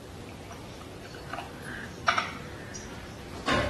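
Light clicks and knocks of a glass jar and a gooseneck kettle being handled on a kitchen counter. A sharp click comes a little past two seconds in, and a louder short clunk near the end as the kettle is set down on the stove.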